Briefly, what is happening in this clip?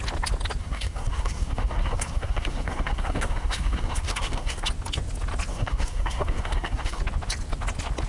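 Close-miked wet chewing and slurping of a mouthful of spicy Korean instant noodles: a dense run of short smacking clicks over a low rumble.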